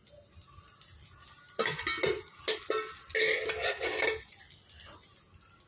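Steel spoon clinking and scraping against a dosa tawa as oil is spooned around a cooking uthappam, with glass bangles jingling. The clinks come mostly between about one and a half and four and a half seconds in.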